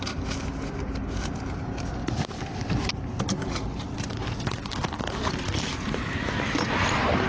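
Low, steady rumble of a car's cabin with scattered clicks and rustles of a wallet and phone being handled. A louder hiss builds near the end.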